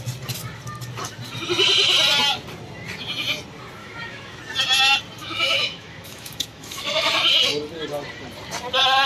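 Goat bleating repeatedly: a series of about five wavering, quavering bleats a second or two apart.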